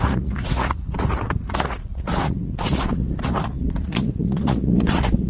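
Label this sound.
footsteps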